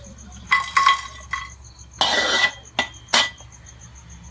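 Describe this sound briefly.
A metal spatula clinking and scraping against a wok, with sharp knocks as the wok is handled on the gas stove.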